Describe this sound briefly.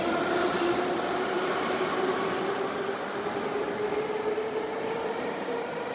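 81-717/714.5 metro train accelerating away from the platform.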